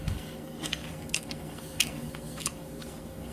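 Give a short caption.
A person eating street tacos and pickled vegetables close to the microphone: chewing and biting, with many sharp, crunchy clicks spread irregularly through the chewing.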